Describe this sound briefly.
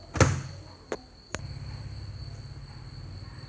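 Knocks and clicks of a Dell laptop's plastic case being handled and its lid opened.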